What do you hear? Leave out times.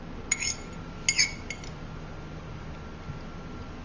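A metal spoon clinking and scraping against the inside of a glass jar of elderberry liqueur while fishing out soaked leaves. The sound comes in short clusters of ringing taps.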